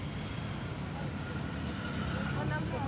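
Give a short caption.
Steady low rumble of road traffic or a running vehicle.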